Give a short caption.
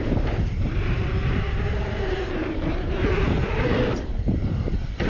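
Wind rushing over the microphone and a mountain bike's tyres rolling fast on pavement.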